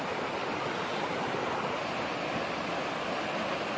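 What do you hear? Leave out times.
Fast-flowing river water rushing over rocks: a steady, even rush of shallow rapids that does not let up.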